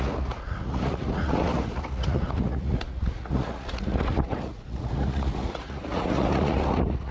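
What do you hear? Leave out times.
Wind buffeting the microphone during a fast ski descent, with the hiss and scrape of skis carving through fresh snow, swelling and dipping with each turn.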